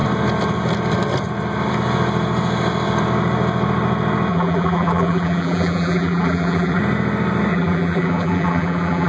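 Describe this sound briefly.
Kubota B1700 compact tractor's three-cylinder diesel engine running steadily as the tractor pushes snow.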